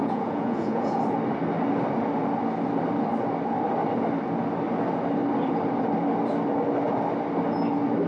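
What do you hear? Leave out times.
Running sound inside a JR East E233-7000 series EMU motor car: wheels on rail with rail-joint clicks and the steady hum of the Mitsubishi IGBT VVVF-driven traction motors.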